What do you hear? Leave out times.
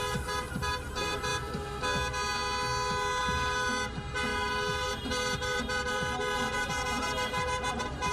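Car horns of a wedding convoy honking together, several horns at once forming a steady, dissonant chord over engine and traffic noise. The horns are held almost continuously, with a few brief breaks.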